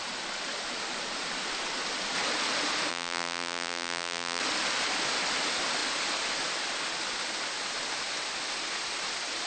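Steady rush and splash of water from a small forest creek and waterfall spilling over rocks, getting a little louder about two seconds in.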